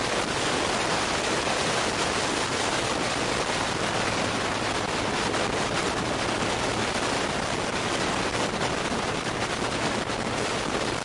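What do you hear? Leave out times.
Wind rushing over the microphone with the steady drone of a Kawasaki Z1000's inline-four engine running at road speed, recorded on the bike.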